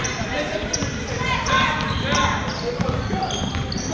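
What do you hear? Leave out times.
A basketball bouncing on a hardwood gym floor during a youth game, with spectators' and players' voices calling out, all echoing in a large gym.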